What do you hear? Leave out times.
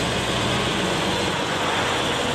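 Diesel engine of a Terra Gator self-propelled slurry applicator running as the machine drives slowly up and stops alongside a slurry container.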